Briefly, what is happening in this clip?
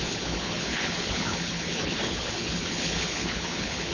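Kitchen faucet running steadily, a raw fish fillet being rinsed under the stream.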